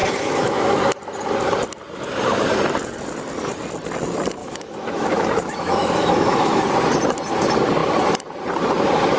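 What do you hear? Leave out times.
Steady city street traffic noise heard while moving along the road, broken by a few short, sudden dips in level.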